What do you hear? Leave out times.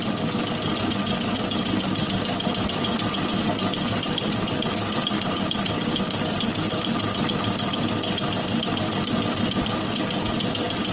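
Commercial bakery stand mixer running steadily, its motor and gearing humming with several constant tones as the beater whips sponge cake batter in a steel bowl.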